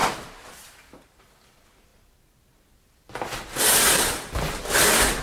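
Shower curtain being pulled along its rod, a swishing slide: the fading end of one pull right at the start, then another pull from about three seconds in, lasting about two and a half seconds with two surges.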